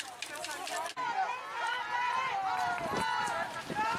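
Voices of players and people on the sideline calling out across an open field, with an abrupt cut in the sound about a second in.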